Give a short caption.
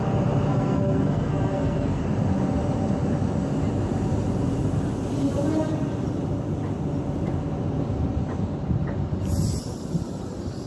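Class 43 HST power car's diesel engine working as the Midland Pullman train pulls away from the platform. Its steady drone slowly fades while the coaches roll past.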